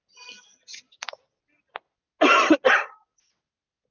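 A person coughing twice in quick succession, after a few faint clicks.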